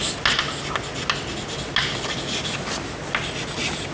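Chalk writing on a chalkboard: faint scratching with a few sharp taps of the chalk against the board.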